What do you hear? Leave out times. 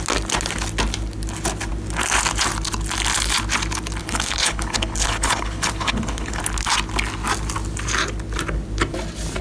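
Clear plastic bag of foam beads crinkling and rustling as it is handled, in irregular bursts of crackle with sharp clicks.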